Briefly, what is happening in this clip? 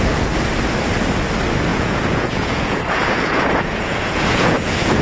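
Steady rush of air over a wing-mounted onboard camera's microphone on an R/C sailplane in flight, loud and even, with no motor whine heard.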